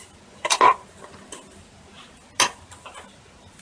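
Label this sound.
chocolate chips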